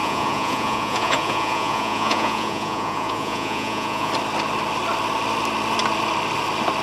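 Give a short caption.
Mini excavator's engine running steadily as the machine digs.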